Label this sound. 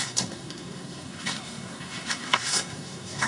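pen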